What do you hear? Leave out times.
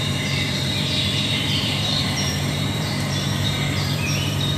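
Steady low hum of room background noise.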